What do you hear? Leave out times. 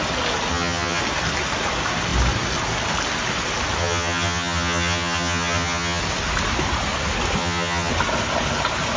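Heavy rain pouring down with rushing floodwater: a dense, steady hiss.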